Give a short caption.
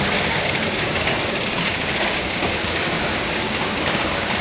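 KT-450X horizontal flow-wrapping machine running steadily, a continuous mechanical whir and rush as it wraps coffee-stick sets in film, with a few sharp clicks.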